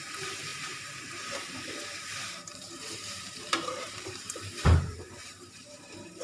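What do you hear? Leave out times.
Slotted metal spoon scraping and clinking against a metal kadai at an irregular pace as cooked ragi vermicelli is tossed and mixed with onion and lemon; a few knocks stand out over the softer scraping.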